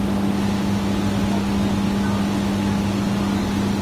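Steady hum of aquarium pumps and filtration running, with one constant low tone under a wash of even noise.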